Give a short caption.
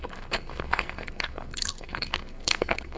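Close-miked chewing and wet mouth sounds of eating cheesy Alfredo pasta, with many small crackly clicks.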